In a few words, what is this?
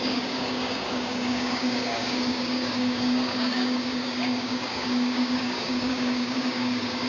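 blender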